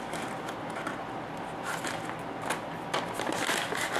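A paper instruction sheet rustling and crinkling as it is handled and folded open, the crackles growing denser and louder in the last second or so.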